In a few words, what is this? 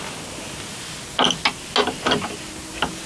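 spanner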